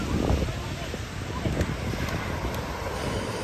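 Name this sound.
jet aircraft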